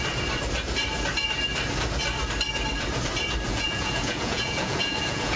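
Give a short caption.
Disneyland Railroad's narrow-gauge steam locomotive and train running along the track: a steady rumble of wheels on rails.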